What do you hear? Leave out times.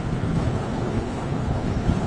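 Steady low background rumble, even throughout, with no distinct eating or utensil sounds standing out.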